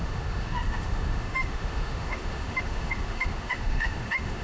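A turkey yelping in a series of short notes, about three a second, starting about half a second in and growing louder toward the end.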